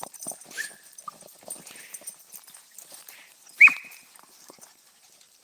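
Small dog scuffling with a ball on dry leaves and grass, with brief high yips; the loudest, about three and a half seconds in, is a short yelp falling in pitch.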